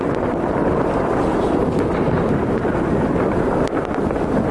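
Fireworks going off across a city: a continuous rolling rumble of many distant bangs, with sharper cracks now and then, a few close together about three and a half seconds in.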